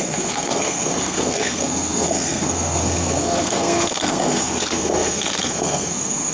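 A wooden spoon stirs and scrapes caramelizing sugar around a dark pot, with faint sizzling and three sharper scrapes about two-thirds of the way through.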